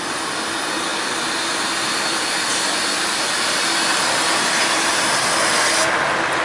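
A battery-electric glass kerbsider garbage truck pulling away: a steady hiss over a low hum, growing louder. The higher hiss cuts off suddenly about six seconds in.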